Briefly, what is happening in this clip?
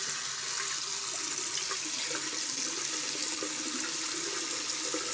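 Tap water running into a bathroom sink, starting and stopping in several long stretches, while a diecast car part is scrubbed with a toothbrush under the stream to rinse off paint-stripping gel. A few faint clicks of small parts being handled come before the water starts.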